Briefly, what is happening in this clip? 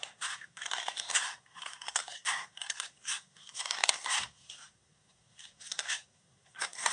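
Scissors cutting through metallized card in a run of short, irregular snips.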